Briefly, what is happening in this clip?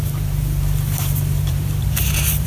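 Pages of a paper art booklet being turned by hand: a few soft paper rustles and flaps, over a steady low hum.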